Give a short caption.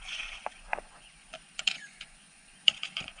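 Fishing gear being handled in a kayak: several short patches of scraping or rustling noise.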